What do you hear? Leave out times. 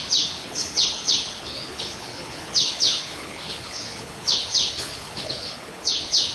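A bird calling over and over.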